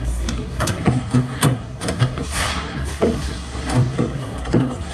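Irregular light clicks and knocks of metal and plastic parts being handled inside a pickup tailgate, as a tailgate lock unit is fitted onto its mounting bolts and they are started by hand.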